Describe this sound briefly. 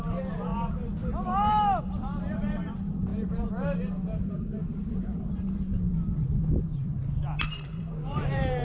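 Ballpark shouting and chatter from players and spectators, with a steady low hum underneath.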